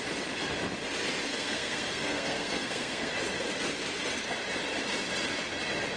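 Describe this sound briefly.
Herzog ballast hopper cars rolling past, a steady loud noise of steel wheels running on the rails.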